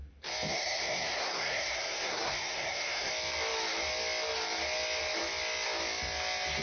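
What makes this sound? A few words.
dog clippers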